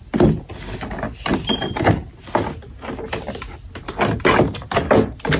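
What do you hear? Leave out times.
A cardboard toy box with a clear plastic window being handled and opened: irregular knocks, taps and crinkles, with sharper thunks a few times.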